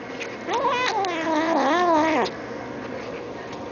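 Kitten squealing while eating treats: one long wavering, warbling call of about two seconds, starting under a second in and stopping suddenly.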